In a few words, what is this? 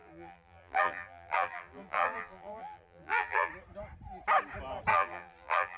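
dog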